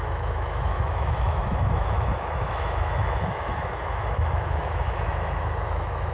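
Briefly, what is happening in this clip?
DRF rescue helicopter's turbine engines and main rotor running on the ground ahead of lift-off.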